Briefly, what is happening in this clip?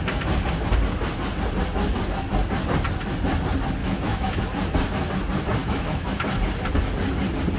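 Steam-hauled heritage train running, heard from an open-sided passenger car: a steady rumble of wheels on the rails with clacking over the rail joints.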